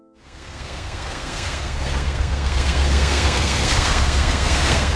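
Sea and wind ambience fading in about half a second in: a steady rush of wind and waves, with a low rumble of wind on the microphone.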